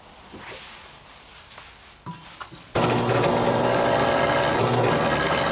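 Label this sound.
drill press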